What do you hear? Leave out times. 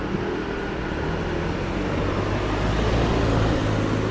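Train running.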